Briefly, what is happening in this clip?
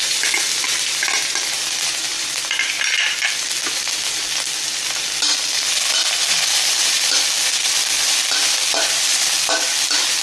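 Food sizzling in hot oil in a pan, starting abruptly, while a utensil stirs it.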